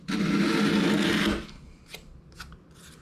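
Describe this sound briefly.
A small piece of light wood being sanded by hand on a loose round orbital-sander sandpaper disc.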